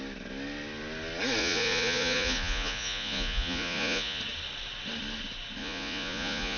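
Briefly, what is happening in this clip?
Dirt bike engine ridden on a trail, its revs rising and falling with the throttle.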